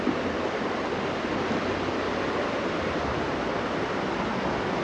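Steady rush of flowing river water where a muddy river and a tributary meet.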